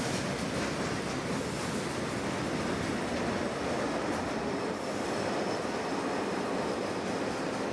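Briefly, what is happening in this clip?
Freight train of tank wagons rolling steadily through the station, a continuous loud rumble of steel wheels on rail, with a faint high wheel squeal now and then.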